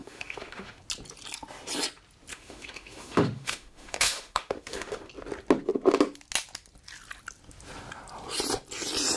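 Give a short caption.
Chewing and biting king crab leg meat, with irregular crunches and clicks from the shell pieces being handled.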